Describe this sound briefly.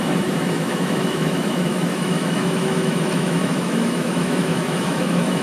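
Feller buncher's diesel engine running steadily, heard from inside its cab, with a few brief knocks from the working machine.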